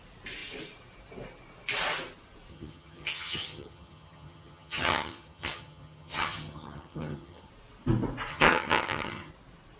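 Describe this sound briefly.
Long-handled scrub brush scrubbing wet stamped concrete to rinse off liquid release residue.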